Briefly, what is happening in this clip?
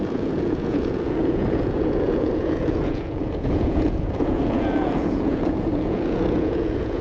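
Steady rolling noise of an electric skateboard riding on city pavement, with traffic around it.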